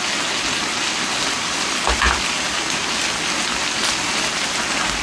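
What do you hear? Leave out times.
Pork belly slices in marinade sizzling steadily in a skillet on a portable gas stove.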